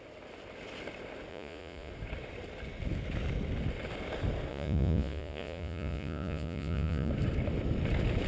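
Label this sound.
skiing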